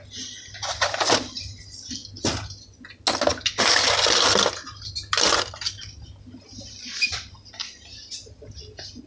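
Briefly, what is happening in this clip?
Small plastic fishing floats clattering and rustling as a hand rummages through them in a cardboard tray.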